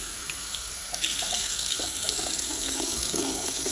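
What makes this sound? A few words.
faucet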